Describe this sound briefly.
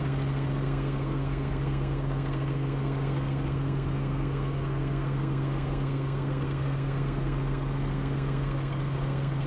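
Helicopter in flight: a steady drone with a strong low hum from the rotors, holding one pitch throughout.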